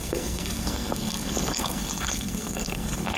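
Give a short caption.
Close-miked chewing of a mouthful of sushi roll, lips closed: soft wet smacks and small clicks coming at irregular intervals.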